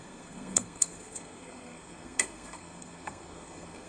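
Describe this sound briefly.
Metal forks clinking against the pot and a china plate as pieces of boiled corn are lifted out of the cooking water: a scatter of sharp clicks.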